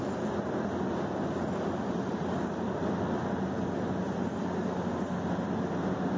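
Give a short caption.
Large Kaleswaram lift-irrigation pump set running steadily on a dry-run test, an even machine noise with a steady low hum that does not change.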